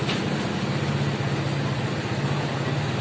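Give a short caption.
Motor vehicle running steadily.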